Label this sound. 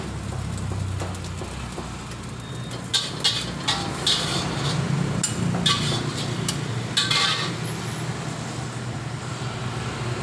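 wok spatula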